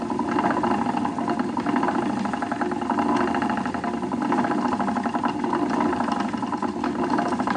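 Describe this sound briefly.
Wooden treadle spinning wheel running: a steady, finely rhythmic whir and clatter from the wheel, flyer and pedal as wool is spun.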